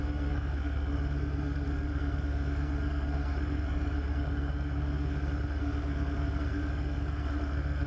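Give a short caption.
Rotec R3600 nine-cylinder radial engine of a Hatz Classic biplane running steadily in flight, heard from a camera mounted out on the wing in the propeller slipstream. The engine note holds constant, without revving up or down.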